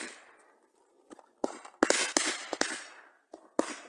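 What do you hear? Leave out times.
Fireworks firing in the night sky.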